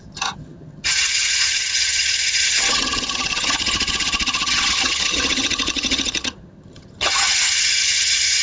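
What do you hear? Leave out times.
Electric drill running a Lego Technic gear train and axle, whirring with plastic gear clatter in two runs.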